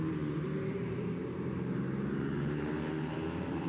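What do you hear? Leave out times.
Several flat-track racing motorcycles running laps on a dirt oval. Their engines overlap, each one rising and falling in pitch as the riders open the throttle and back off.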